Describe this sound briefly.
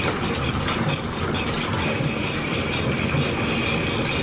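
Belt-driven horizontal milling machine running a metal slitting saw to cut the split in a piston ring. A steady mechanical clatter and rumble, with a steady high whine over it.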